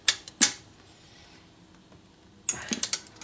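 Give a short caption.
Click-type torque wrench pulling cylinder head bolts down to 65 foot-pounds.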